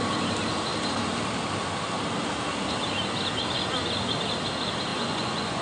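Steady outdoor background hiss and low rumble, with faint high-pitched bird chattering from about three seconds in.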